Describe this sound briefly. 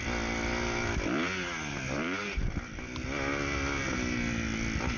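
Kawasaki motocross bike's engine revving up and falling away again and again through gear changes, with a couple of brief throttle-offs, heard close up with wind rush on the microphone.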